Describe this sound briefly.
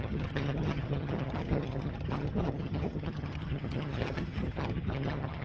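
Wind buffeting the microphone of a camera on a mountain bike riding a dirt singletrack, with the rumble of the tyres and frequent clicks and rattles from the bike over the bumpy ground.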